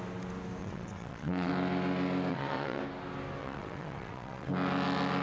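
Oasis of the Seas' deep ship's horn sounding its departure signal. Two loud blasts of about a second and a half each, one about one and a half seconds in and one near the end, with the horn's tone hanging on more quietly between them.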